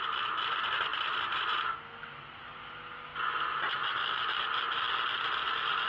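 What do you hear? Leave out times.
Arc welding a steel brace onto a grill leg.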